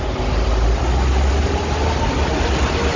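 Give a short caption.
Strong wind buffeting the microphone in a loud, gusty low rumble.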